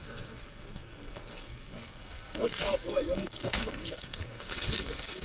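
Twigs and leafy branches rustling and cracking close to the microphone as someone pushes through undergrowth. There are two sharp cracks about three and four seconds in, then a run of lighter crackles.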